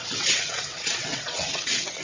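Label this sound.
rustling leaves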